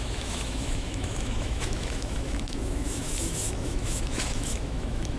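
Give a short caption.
Scattered soft rustles and scrapes over a steady low rumble.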